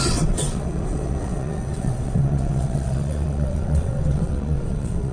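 Alstom Citadis 302 tram running, heard from inside the passenger cabin: a steady low rumble, a brief hiss at the start, and a faint whine sliding down in pitch as the tram slows.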